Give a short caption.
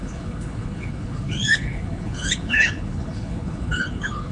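Birds chirping: many short, high chirps and squeaks at irregular intervals.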